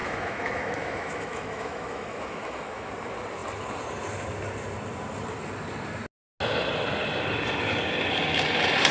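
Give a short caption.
Standard-gauge Camelback model steam locomotive and wooden cars running on three-rail metal track: a steady rolling rumble of wheels on rails.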